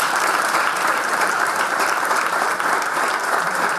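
An audience of students applauding, a steady mass of hand claps.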